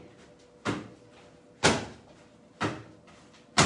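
Repeated knee strikes thudding into handheld Muay Thai strike pads, five sharp hits about one a second, alternating louder and softer.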